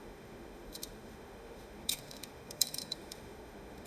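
A handful of faint, irregular small clicks as a die-cast model pickup truck is handled and turned in the fingers.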